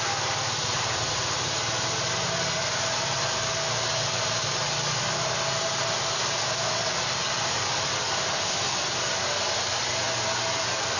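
Handheld hair dryer blowing steadily while blow-drying long hair, a constant rush of air with a faint steady whine.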